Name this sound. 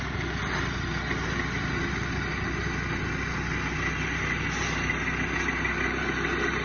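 vehicle engine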